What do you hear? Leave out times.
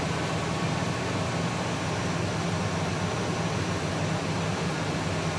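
Steady rush of flush water pouring from a PVC drain pipe into a bucket, over the low steady hum of a 2000 Ford Expedition's V8 idling. The running engine is pushing hose water through the cooling system during a coolant flush.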